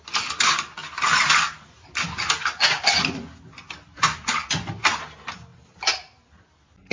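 A cat rummaging inside an under-sink cabinet, making a series of scraping and rustling noises in short bursts. About a second before the end, a person gives a short laugh.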